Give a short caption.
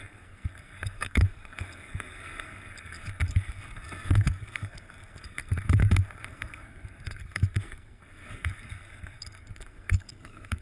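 Snowboard sliding and carving down through soft snow.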